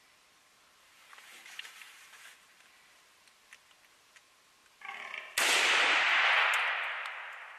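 A single hunting rifle shot about five and a half seconds in: one sharp crack with a long echoing tail that dies away over two seconds. Just before it comes a short call lasting about half a second.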